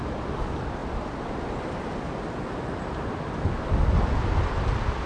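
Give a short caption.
Steady rush of river water flowing over a stream bed.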